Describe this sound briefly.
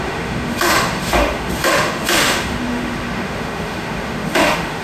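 Sharp clacks and knocks of kitchenware being handled and set down on a countertop.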